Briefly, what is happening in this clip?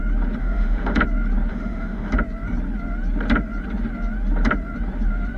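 Plow truck's windshield wiper motor whining.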